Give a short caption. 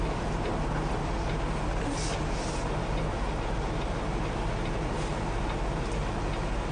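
Semi truck's diesel engine running steadily, heard from inside the cab as the tractor-trailer backs at walking pace.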